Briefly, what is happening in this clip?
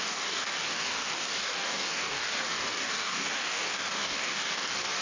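Waterfall pouring and splashing: a steady rushing hiss that shifts slightly in tone a few times, with a couple of faint clicks.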